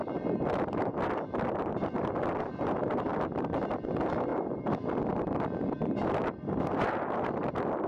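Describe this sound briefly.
Church bells rung rapidly in a continuous clangour of strikes.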